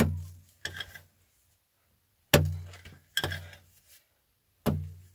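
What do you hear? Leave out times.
A steady series of heavy, dull thuds like blows on something solid.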